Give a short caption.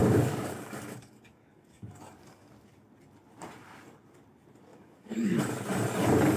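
Motor-driven sewing machine running in two spells of stitching.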